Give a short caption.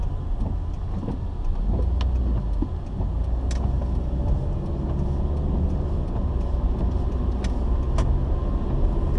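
A car driving on a wet road, heard from inside the cabin: a steady low rumble of engine and road noise.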